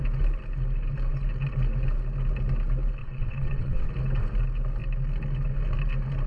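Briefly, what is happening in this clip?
Wind buffeting the microphone of a low-mounted action camera on a moving mountain bike, a steady low rumble, with the knobby tyres rolling on a sandy dirt track.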